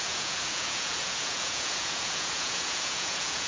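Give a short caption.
Steady rushing of a waterfall just ahead, an even hiss of falling water with no breaks.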